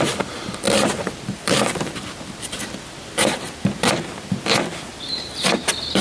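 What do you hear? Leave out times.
Kitchen knife dicing an onion on a plastic chopping board.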